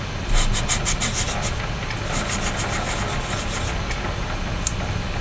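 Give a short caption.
Whiteboard eraser rubbing marker off the board in a few faint spells of quick back-and-forth strokes.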